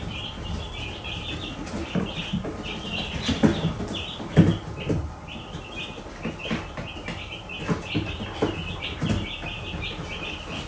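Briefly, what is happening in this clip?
A brood of young chicks peeping continuously, many short high chirps overlapping.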